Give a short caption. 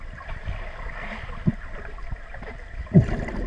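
Underwater swimming-pool sound picked up by a submerged camera: a steady low rumble of the water with scattered clicks and knocks.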